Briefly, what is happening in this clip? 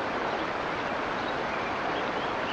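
Mountain creek flowing steadily: an even rush of water with many small splashes and gurgles all through.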